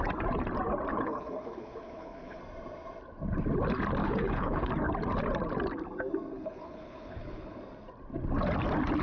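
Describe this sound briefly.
Scuba diver breathing through a regulator underwater.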